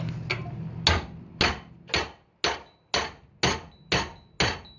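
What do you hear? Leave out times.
A hand hammer strikes a red-hot steel knife bar clamped in a bench vise, bending the hot end over at the jaws into a dog leg.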